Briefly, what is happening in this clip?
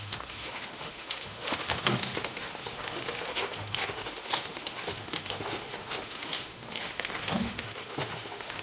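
Golden retriever puppies about four weeks old suckling at their mother, a dense run of irregular wet sucking and smacking clicks.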